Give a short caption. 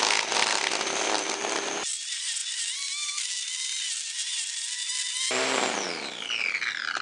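Black & Decker corded electric string-trimmer mower running under load.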